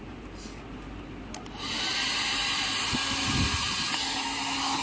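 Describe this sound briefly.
Small handheld hair dryer running.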